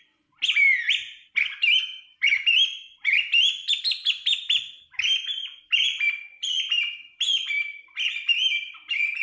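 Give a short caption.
Chioccolo, a small mouth-held bird-call whistle, blown in a fast, unbroken run of short chirps and warbling whistles that imitate birdsong.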